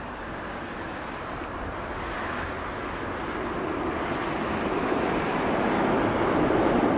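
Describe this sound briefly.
Boeing 777 twin-engine jet airliner rolling out on the runway after landing.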